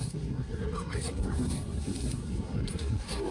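Steady low wind rumble on the microphone, with people's voices in the background.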